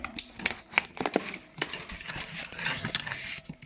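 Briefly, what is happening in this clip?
Irregular clicks, rattles and rustling from handling things in a wire rabbit cage: a plastic tub of dry rabbit mix and the hay bedding.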